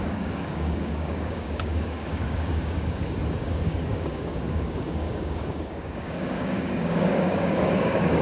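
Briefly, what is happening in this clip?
Siemens Combino low-floor light rail train (Rheinbahn NF8U) running past on the tunnel ramp.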